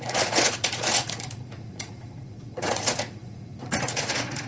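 Plastic model-kit runners clacking and rattling as they are handled and packed into a box, in several bursts of clatter with a short lull in the middle.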